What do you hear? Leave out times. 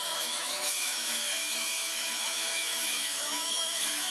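Angle grinder running steadily as it cuts metal, a dense high-pitched grinding hiss.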